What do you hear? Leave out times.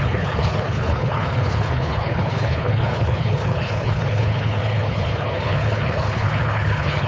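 Loaded double-stack intermodal well cars rolling slowly past with a steady low rumble.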